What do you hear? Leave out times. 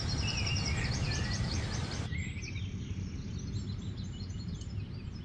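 Songbirds singing short repeated phrases and trills over a steady low rumble.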